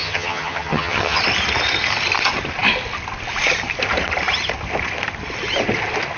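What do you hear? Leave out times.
Sea water lapping and splashing against a plastic kayak hull, with scattered short knocks and clicks from fishing gear being handled on board.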